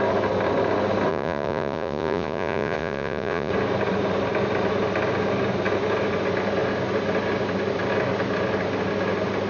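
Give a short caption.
Scrap wire stripping machine with a 1 HP electric motor running steadily with a hum and rattle.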